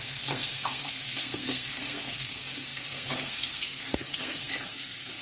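Marinated prawns sizzling in oil in a frying pan: a steady hiss, with a single small click about four seconds in.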